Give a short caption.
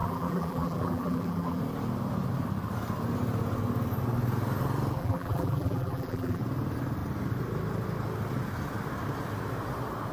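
Street traffic with motorcycles passing close by, engines swelling and changing pitch as each goes past.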